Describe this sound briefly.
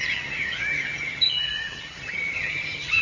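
Several songbirds singing at once.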